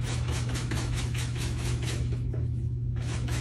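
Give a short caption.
A rag rubbed briskly back and forth over a dusty plastic-mesh PTAC air-conditioner filter.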